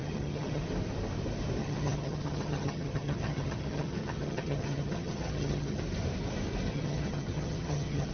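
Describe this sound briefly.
Long train of open-top coal cars rolling past, its steel wheels running on the rails in a steady, even noise.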